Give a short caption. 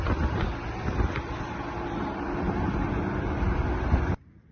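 Highway traffic passing close by, semi-trucks and a car, mixed with wind on the microphone.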